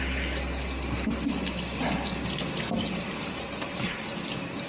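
Kitchen faucet's pull-down sprayer running water over a puppy's fur in a stainless steel sink, a steady splashing hiss, with a few short knocks.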